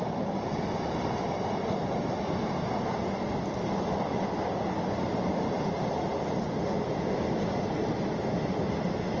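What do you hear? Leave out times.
Freight train passing close at speed: a DB Class 66 diesel locomotive.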